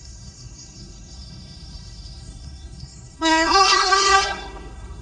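Class 14 diesel-hydraulic locomotive D9537 sounding its horn: one loud blast about a second long, starting about three seconds in.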